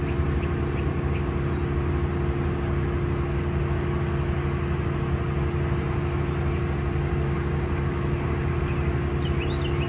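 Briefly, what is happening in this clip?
A steady low engine drone from construction machinery running.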